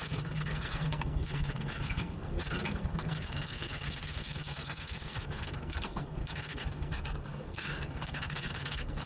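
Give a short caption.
Tip of a twin-tip marker rubbing across paper in quick strokes, a scratchy hiss that comes in bursts with short pauses, over a faint low hum.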